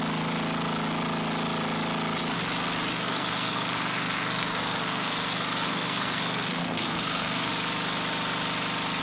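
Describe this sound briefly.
Gas engine of a Powerhorse 3000 PSI pressure washer running steadily, with the hiss of the water spray.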